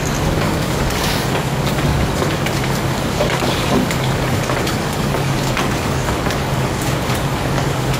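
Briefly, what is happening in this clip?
Light rain in rain-forest foliage: a faint steady hiss with scattered drops falling irregularly.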